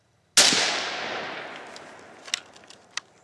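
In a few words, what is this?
rifle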